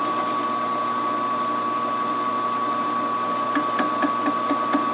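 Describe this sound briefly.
Round column milling machine running a homemade single-tool fly cutter across the cast-iron flange face of a Cummins 5.9 exhaust manifold, milling it flat. The motor's steady whine runs under a fast, even ticking of the cutter's interrupted cut, which grows louder at times.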